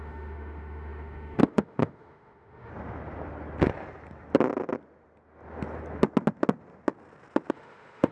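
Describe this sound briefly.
Aerial fireworks display: a few scattered bangs over a low steady hum.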